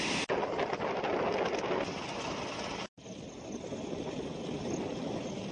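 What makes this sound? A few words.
dam spillway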